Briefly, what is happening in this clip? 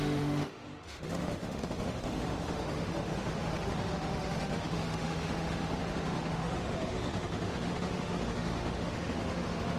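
Supercharged nitro-burning V8 engines of two Funny Cars running very loud at close range through staging and a side-by-side launch.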